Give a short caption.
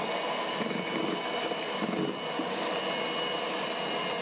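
Electric hand mixer running steadily, its beaters working the flour mixture into cake batter in a stainless steel bowl.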